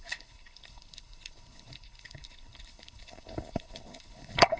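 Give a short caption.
Underwater sound heard through a camera housing.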